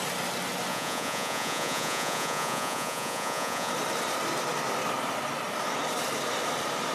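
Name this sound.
truck engine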